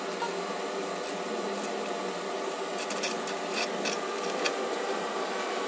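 Light clicks and taps of metal parts being handled as an aluminium bearing block is fitted onto the ball screw of a CNC router, most of them about halfway through, over a steady background hum.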